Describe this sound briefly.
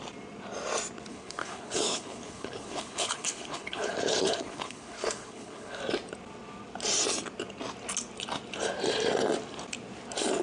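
Close-miked eating of pho: slurping rice noodles and broth off a spoon and chewing.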